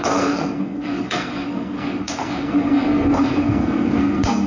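Steel spatula scraping and knocking against a metal kadai as egg noodles are stir-fried, several sharp strokes about a second apart over a steady low hum.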